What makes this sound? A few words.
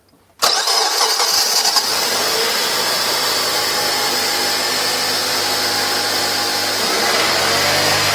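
car engine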